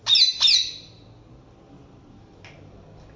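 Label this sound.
parakeet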